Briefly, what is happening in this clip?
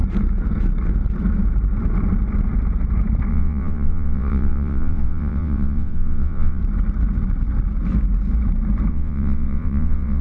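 Steady wind rush on the microphone of a bicycle speeding downhill, with the low rumble of tyres on asphalt underneath.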